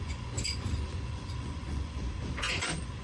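Metal tools and parts clinking against each other and the steel engine cart: a few short, sharp clinks, the loudest a double clink about two and a half seconds in, over a steady low shop hum.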